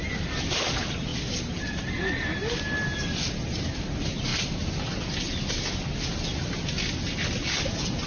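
Taro stalks being snapped and pulled by hand: four sharp snaps a couple of seconds apart, the first the loudest, over a steady high hiss. A brief animal call comes near the middle.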